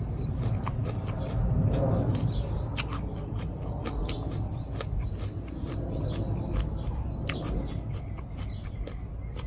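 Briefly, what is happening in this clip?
A person chewing a mouthful of unripe green mango close to the microphone, with small scattered crunches.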